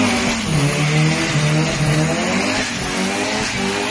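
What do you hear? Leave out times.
Mazda RX-7 convertible's rotary engine revving hard, its pitch rising and falling again and again, during a burnout with the rear tyres spinning and smoking.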